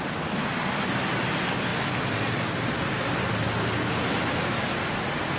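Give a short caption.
Steady hiss of rain falling on wet pavement and street, an even wash of noise with no distinct events.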